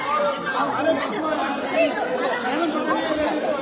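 Many people talking over one another at once, a continuous jumble of overlapping voices in a packed crowd.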